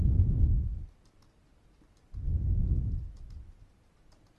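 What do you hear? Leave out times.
Computer keyboard keys pressed one at a time at irregular intervals during a touch-typing drill, as light clicks.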